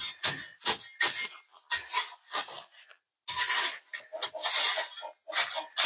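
A quick, irregular run of sharp clicks, knocks and clinks, with a stretch of rustling a little past halfway, as of objects being handled and moved about.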